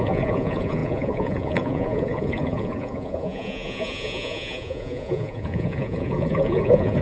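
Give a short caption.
Scuba diver breathing through a regulator, heard underwater.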